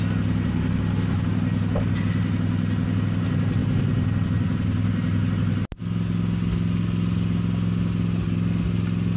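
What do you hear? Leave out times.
Motorcycle engine idling steadily.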